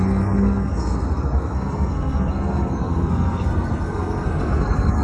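Steady city street traffic noise: a continuous low rumble of car engines and passing traffic.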